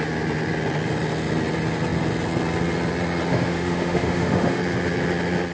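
Motorbike engine humming steadily while riding, with road and wind noise; the sound cuts out for a moment near the end.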